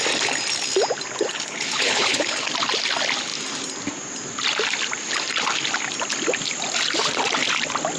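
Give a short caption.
Creek water splashing in irregular bursts as a hooked smallmouth bass thrashes at the surface while being reeled in and landed.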